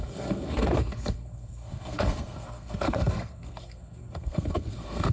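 Molded rubber floor mat being worked into a car's front footwell: a series of irregular thumps, scrapes and rubbing as the stiff mat flexes and knocks against the floor and interior trim.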